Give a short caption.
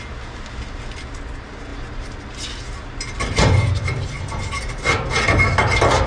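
Metal clinking and rattling as the gas valve and burner manifold are handled and fitted back into an old gas furnace's burner compartment, in several short bursts.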